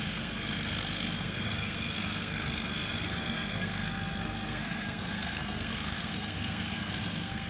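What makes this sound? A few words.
industrial machinery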